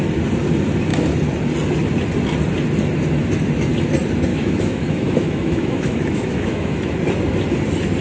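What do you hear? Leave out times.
A diesel-hauled passenger train passing slowly, held to a 20 km/h speed restriction.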